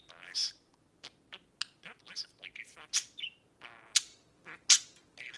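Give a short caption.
Budgerigar chatter: a quick, irregular run of short chirps, clicks and warbles.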